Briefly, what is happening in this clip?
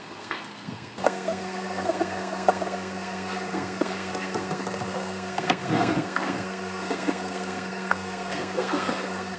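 Light knocks and clicks of hand tools handled on timber on a wooden workbench.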